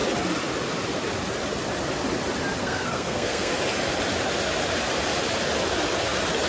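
A small stream's water running with a steady rush.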